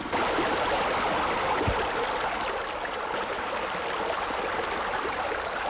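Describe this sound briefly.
Steady rushing of waterfall and stream water, like the spill of rock waterfalls into a pool.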